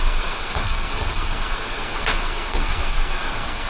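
A handful of sharp, scattered clicks from a computer keyboard and mouse being operated, over a low steady hum.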